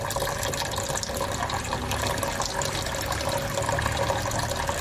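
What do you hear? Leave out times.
Small tabletop waterfall fountain running: thin streams of water falling from clay pot to clay pot and into the basin, a steady trickle and splash.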